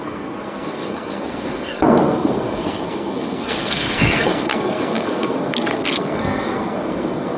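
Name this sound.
bang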